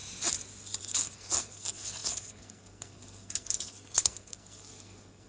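Woven nylon NATO watch strap being pulled out from under a watch case, the fabric rasping against the spring bars and steel keepers in a series of short scrapes, the loudest about four seconds in.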